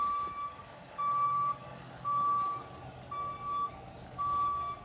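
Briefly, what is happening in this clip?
Fire department aerial ladder truck backing up, its reversing alarm beeping steadily at one pitch over the engine running.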